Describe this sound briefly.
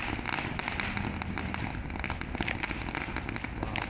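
Ground fountain firework spraying sparks: a continuous hiss full of dense crackling pops.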